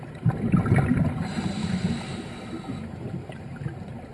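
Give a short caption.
A scuba diver breathing through a regulator underwater.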